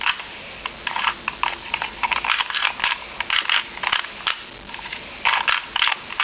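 Plastic 2x2 Rubik's cube being twisted by hand: quick clacking clicks from the layers turning, in irregular runs, as the last-layer corners are flipped with a repeated turning sequence.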